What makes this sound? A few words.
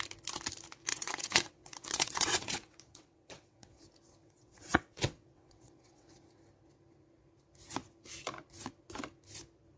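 booster pack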